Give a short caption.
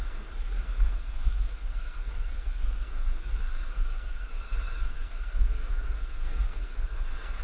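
Wind buffeting the microphone of a point-of-view camera while riding downhill on snow: a steady, gusting low rumble.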